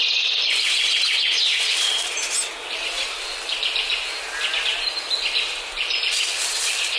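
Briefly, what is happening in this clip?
Small birds chirping now and then.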